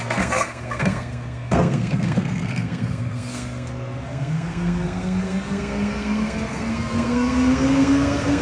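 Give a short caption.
Mack garbage truck's diesel engine idling.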